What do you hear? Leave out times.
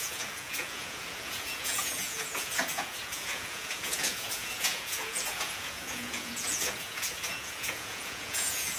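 Automatic garment bagging machine running.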